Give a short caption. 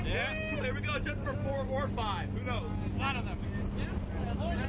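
Steady drone of a small jump plane's engine heard from inside the cabin, with voices of the people aboard chatting over it, the words not clear.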